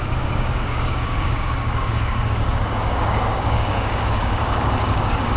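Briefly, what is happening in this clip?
Motorcycle engine running steadily while riding, heard from the rider's seat with road and wind noise.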